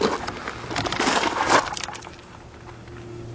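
A few light clicks and knocks, the sharpest about one and a half seconds in, over a faint steady low hum.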